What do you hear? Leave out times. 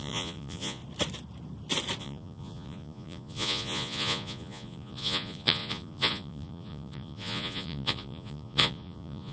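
Black plastic garden tarp crinkling and rustling in irregular spurts, with a few sharp clicks.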